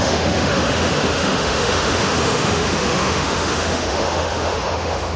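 Ocean surf washing steadily, fading out near the end.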